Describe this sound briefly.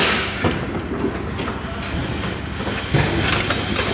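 Metal ride parts clanking and knocking as a funfair ride is dismantled.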